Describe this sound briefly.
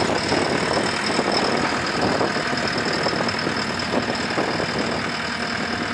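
JCB 260 skid steer loader's diesel engine running steadily as the machine drives and turns.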